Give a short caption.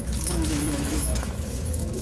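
Steel handcuff and leg-shackle chains jingling and clinking in a run of short metallic clinks as they are unlocked and taken off.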